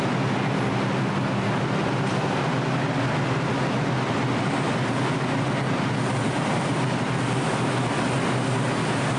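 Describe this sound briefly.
Subway train running on the track: a loud, steady, unbroken rumble.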